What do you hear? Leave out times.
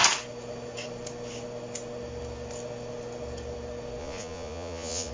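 Onion being halved with a kitchen knife and peeled by hand: scattered sharp clicks and taps from the knife and the dry onion skin, over a steady low hum.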